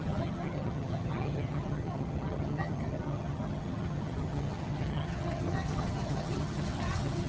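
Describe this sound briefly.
Busy city street ambience: background chatter of passers-by over a steady rumble of traffic.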